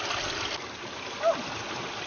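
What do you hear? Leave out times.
Stream water running and splashing over rocks, a steady rushing hiss.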